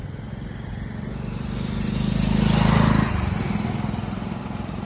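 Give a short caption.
Road vehicles passing by one after another, each pass swelling and fading.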